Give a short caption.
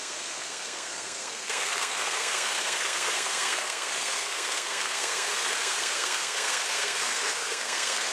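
Water of a rocky jungle waterfall cascading and splashing over boulders.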